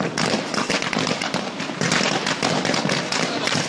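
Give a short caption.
Lithium cells exploding.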